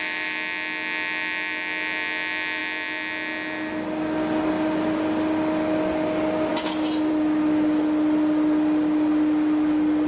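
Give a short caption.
Pulsed DC TIG welding arc buzzing steadily from a Parweld XTM211Di, pulsing between about 140 A peak and 70 A background at roughly 80 Hz while laying a bead on stainless plate.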